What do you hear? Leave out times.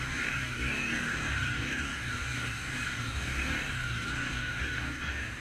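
Quad ATV engine running steadily as it rides a dirt trail.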